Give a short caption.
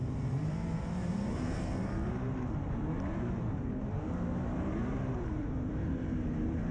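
Snowmobile engine running under way, its pitch rising and falling again and again as the throttle is worked, heard close up from the rider's seat.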